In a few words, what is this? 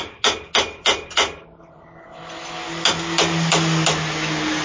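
hammer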